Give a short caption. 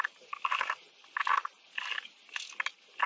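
Quick, irregular clicks and taps of small plastic and metal parts being handled and fitted together while a car cassette stereo's circuit board and casing are reassembled. After about half way they thin out to a few scattered clicks, with stretches of dead silence in between.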